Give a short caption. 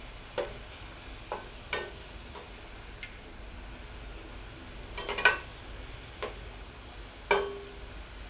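Batter-coated okra strips deep-frying in a stainless steel kadai: a steady sizzle of hot oil, with a metal slotted spoon clinking against the pan now and then as the pieces are stirred.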